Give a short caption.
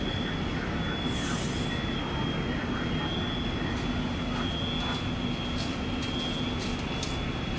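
Steady loud drone of a fire truck's engine running at the fire scene, with a thin steady high tone over it and a few short clicks.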